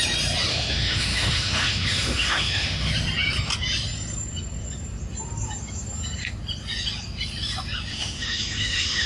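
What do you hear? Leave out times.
Forest ambience: many small birds chirping and twittering in the canopy, over a low wind rumble on the microphone.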